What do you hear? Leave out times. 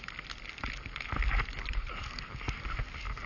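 Sliding downhill through deep powder snow: a steady hiss of snow under the boards. It is broken by several sharp thumps.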